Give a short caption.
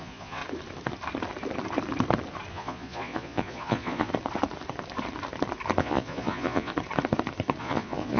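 Light rain falling.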